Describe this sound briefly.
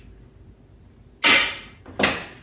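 Handling of wreath-making materials: a few soft rustles and light clicks.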